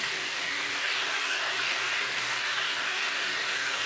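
Halved quails deep-frying in hot oil in a frying pan: a steady sizzle.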